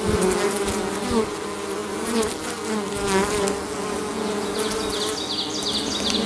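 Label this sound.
honey bees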